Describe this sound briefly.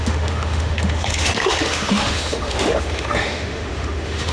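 Hooked brown trout splashing and thrashing at the water's surface as it is brought to the net, in short bursts of splashes over running creek water.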